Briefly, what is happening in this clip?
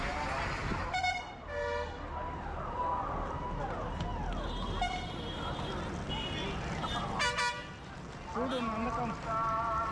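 Busy bus-stand street ambience: crowd chatter and the low running of vehicle engines, broken by about four short vehicle-horn toots spread through the stretch.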